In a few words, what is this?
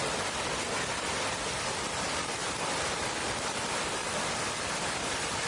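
firecrackers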